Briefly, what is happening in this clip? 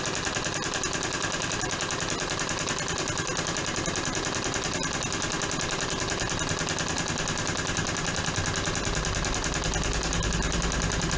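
Small tea-light-heated Stirling engine running: an even, rapid mechanical ticking from its flywheel, crank and beam linkage.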